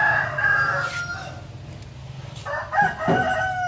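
Roosters crowing: one long crow ends about a second in, and a second long, steady crow starts about three seconds in.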